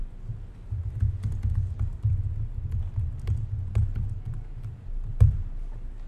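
Typing on a computer keyboard: a continuous, irregular run of keystroke clicks with dull thuds, and one sharper knock near the end.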